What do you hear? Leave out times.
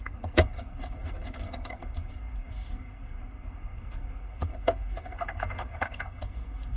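Precision screwdriver driving tiny screws back into a Samsung Galaxy S23 Ultra's frame to fasten the loudspeaker module.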